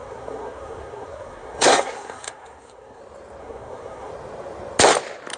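Two shots from a Ruger Wrangler Birds Head .22 Long Rifle single-action revolver, about three seconds apart. Each crack is followed about half a second later by a fainter sharp sound.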